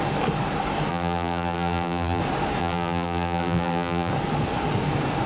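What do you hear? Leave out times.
Steady, loud background noise with a constant hum and a steady high tone, broken by a few sharp clicks.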